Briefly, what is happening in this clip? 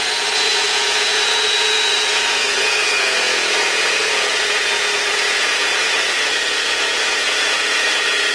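Abrasive chop saw, its blade worn, spinning up and cutting through a steel steering shaft. A steady grinding whine runs throughout, its pitch sagging and wavering as the blade bites.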